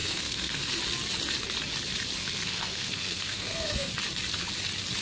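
Splash-pad floor fountain jets spraying up and falling back onto wet pavement, a steady even hiss of splashing water.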